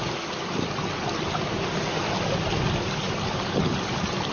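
Steady rushing and trickling of shallow sea water, with a few faint splashes.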